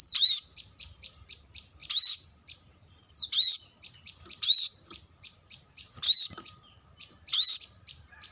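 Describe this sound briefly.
Brown-throated sunbird calling.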